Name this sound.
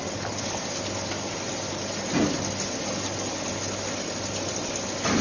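factory machinery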